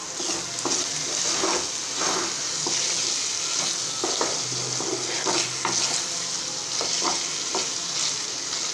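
Wooden spatula stirring and scraping a thick bread halwa mixture around a nonstick pan, with irregular scrapes and taps over the steady sizzle of the mixture cooking.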